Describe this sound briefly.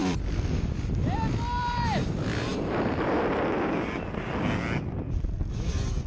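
Dirt bike engine revving on sand.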